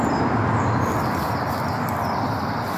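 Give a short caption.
Steady outdoor background noise.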